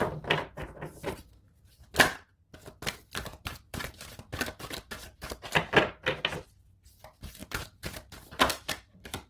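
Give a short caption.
A deck of oracle cards being shuffled by hand: a quick, uneven run of card clicks and slaps.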